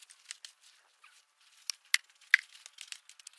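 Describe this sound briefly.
Irregular crackling and tearing as weeds are pulled up by hand, roots ripping out of dry soil, in quick scattered bursts of sharp clicks.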